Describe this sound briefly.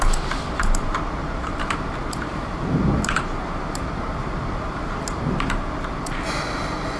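Sparse, irregular clicks of a computer keyboard and mouse being worked, faint and spaced out rather than continuous typing.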